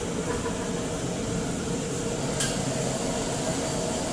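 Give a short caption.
Steady noise of a restaurant kitchen's gas wok range and overhead exhaust hood running.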